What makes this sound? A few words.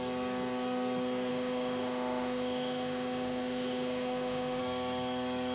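leaf blower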